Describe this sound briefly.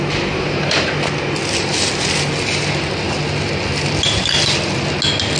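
Cutlery clinking lightly against ceramic dishes.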